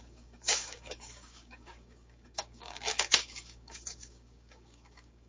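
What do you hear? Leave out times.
Pokémon trading-card box being unwrapped and opened by hand: crinkling plastic wrap and cardboard rustles in short crackling bursts.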